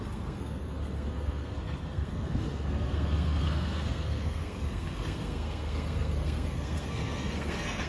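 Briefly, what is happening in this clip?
Road traffic.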